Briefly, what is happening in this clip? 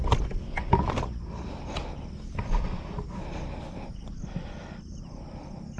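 Rustling and irregular thumps in dense grass as a landed snakehead is dragged up the bank and thrashes, with the angler's footsteps.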